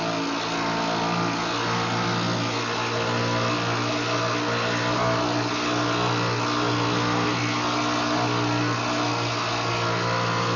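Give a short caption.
Air-powered needle scaler running continuously with a steady, loud rapid hammering buzz as its needles chip thick rubbery undercoating off the steel underbody down to bare metal.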